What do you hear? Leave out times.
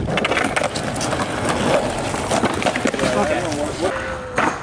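Skateboard wheels rolling over rough asphalt, with a few sharp wooden clacks of the board being popped and landing during a flatground trick. Short shouts from onlookers break in now and then.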